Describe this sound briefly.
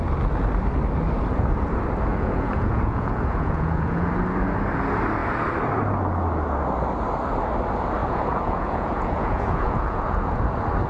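Wind buffeting a moving bicycle rider's camera microphone, with city traffic running alongside.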